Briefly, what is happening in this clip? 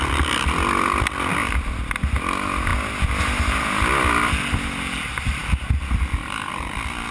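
Yamaha YZ450F single-cylinder four-stroke motocross bike engine at race pace, its pitch climbing and dropping again and again as the throttle is worked and gears change, with wind rumble on the microphone.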